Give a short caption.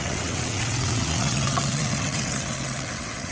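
Suzuki car driving, its engine and road noise heard from inside the cabin with wind on the microphone.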